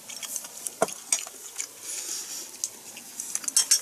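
A person chewing a mouthful of food close to the microphone, with a few sharp mouth clicks and smacks. Two of the clicks come close together near the end.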